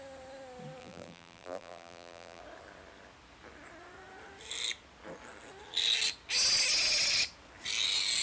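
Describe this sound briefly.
Piglet squealing as it is restrained for castration.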